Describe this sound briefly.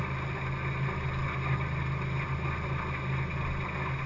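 A 50 hp outboard motor drives a small boat along at cruising speed, running steadily under the rush of water and wind.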